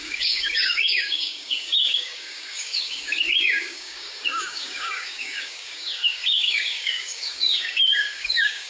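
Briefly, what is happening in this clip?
Songbirds singing and calling in a forest chorus: many short high chirps and quick falling notes.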